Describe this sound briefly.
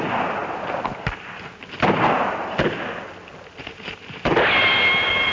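Revolver gunfire in a western shootout: about five shots, irregularly spaced, each with a long echoing tail.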